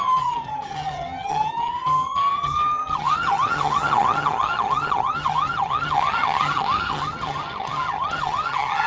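Ambulance siren: a slow wail rising and falling, which switches about two and a half seconds in to a fast yelp of about three sweeps a second.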